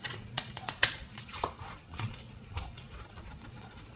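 Scattered light clicks and taps of a plastic housing and circuit board being handled as the board is taken out of the parking sensor's display unit, the sharpest click about a second in.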